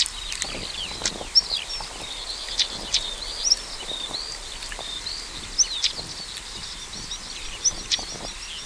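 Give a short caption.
Birdsong from small songbirds: a dense, continuous run of short, high chirps and quick whistled notes.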